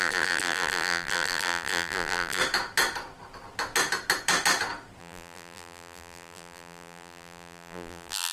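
Rapid mechanical clicking, about five or six clicks a second, for the first five seconds. After a short lull, the steam wand of a De'Longhi espresso machine starts hissing loudly, in short spurts, near the end.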